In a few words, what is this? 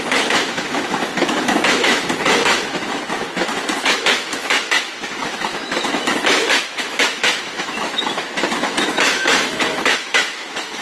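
subway train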